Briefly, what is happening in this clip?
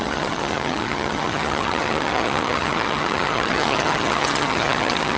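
Creek water running over rocks.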